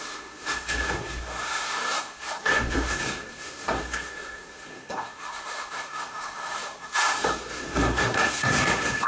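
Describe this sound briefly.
Comb tool scraping and rasping irregularly through thick wet artex texture on a wall.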